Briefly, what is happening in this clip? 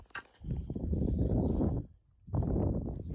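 Footsteps crunching through dry grass and brush, a scatter of faint crunches and snaps.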